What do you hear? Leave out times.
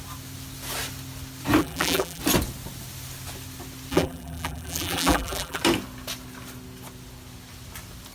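A Nissan 300ZX radiator assembly being worked loose and slid out of the engine bay: irregular knocks and clunks of metal and plastic parts bumping together, over a steady low hum.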